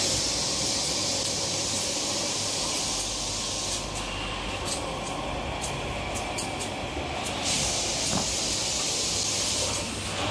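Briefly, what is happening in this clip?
Automated tissue-paper production line machinery running: a steady mechanical hum and clatter.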